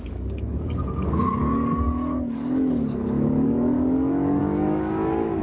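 BMW 328i's turbocharged four-cylinder engine accelerating hard, heard from inside the cabin. The revs climb, dip once about two and a half seconds in at an upshift of the eight-speed automatic, climb again, and ease off near the end. A steady high whine runs over the first couple of seconds.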